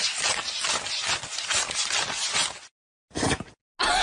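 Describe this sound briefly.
Paper banknotes being counted by hand, a fast crisp rustling of notes flicked one after another.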